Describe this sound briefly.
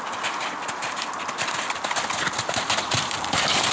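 Hoofbeats of a horse cantering under a rider on a soft, muddy sand arena.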